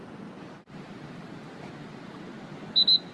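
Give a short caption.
Steady rush of whitewater rapids.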